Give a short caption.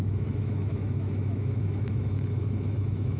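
Airliner cabin noise in flight: a loud, steady drone of engines and airflow with a strong low hum.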